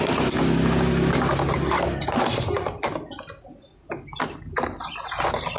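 Small clear plastic drawers of a Kenmaster component rack clicking and clacking as they are handled and set down on a desk, a scatter of light knocks. A low steady hum runs under the first couple of seconds and fades out.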